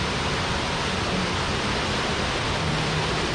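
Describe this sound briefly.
Waterfall rushing over rocks: a steady, even roar of falling water.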